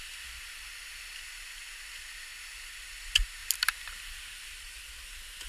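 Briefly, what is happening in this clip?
Ice axe picks and crampon points striking into waterfall ice.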